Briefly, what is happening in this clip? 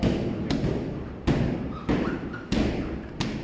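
Kicks and punches landing on Thai pads and focus mitts.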